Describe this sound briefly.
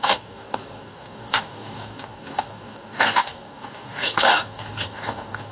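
A CD album being unwrapped by hand.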